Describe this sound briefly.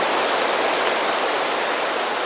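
Steady rushing of flowing water from lake streams and small cascades.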